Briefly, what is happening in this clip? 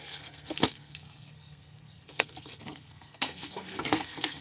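Irregular knocks, clicks and rustling of plastic parts and packaging being handled while a water dispenser is unboxed and set up, over a low steady hum.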